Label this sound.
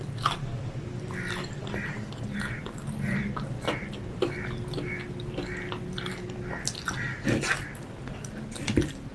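chewing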